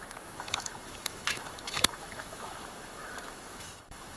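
Shallow stream running steadily over stones, with a few short splashes and clicks in the first two seconds, one sharp knock the loudest, as a released trout splashes off in the shallows. The sound dips out briefly near the end.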